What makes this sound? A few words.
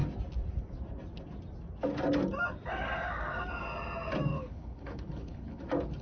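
rooster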